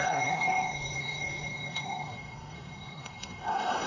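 A lift's arrival bell ringing on as a single high tone that slowly fades away over about three seconds, with a couple of faint clicks. Near the end the background noise rises.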